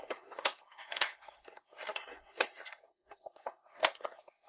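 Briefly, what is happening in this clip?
Toy blister packaging handled and picked open by hand: irregular crinkling of the plastic and cardboard, with sharp snaps now and then.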